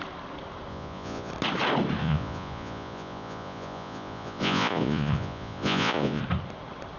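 Three shotgun blasts, one about one and a half seconds in and two more close together past the middle, each followed by a rolling echo.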